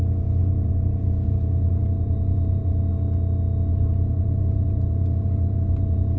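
Steady low hum of a stopped JR Kyushu 787-series express train heard from inside the passenger car, its onboard equipment running while the train stands at a signal.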